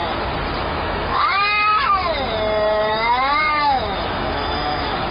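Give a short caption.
Domestic cats caterwauling in an aggressive standoff: long, drawn-out yowls that waver up and down in pitch.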